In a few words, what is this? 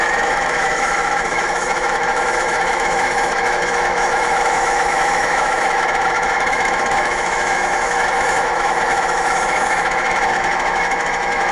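abrasive wheel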